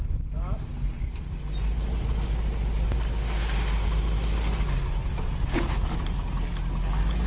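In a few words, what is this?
SUV engine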